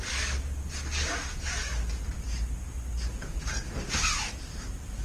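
Bare feet brushing and sliding on the mat and cotton gi and hakama rustling as two aikidoka move through a throw, heard as a string of short swishes with breathing, over a low steady hum.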